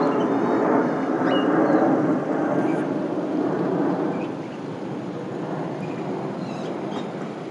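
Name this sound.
car engine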